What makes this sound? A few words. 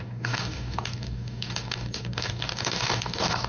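paper bag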